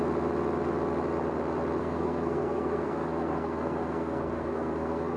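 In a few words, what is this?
paramotor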